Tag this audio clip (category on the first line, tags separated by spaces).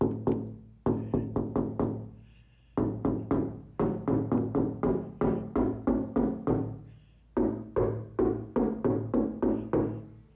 Sound effects > Human sounds and actions
Window Banging Hand Knuckles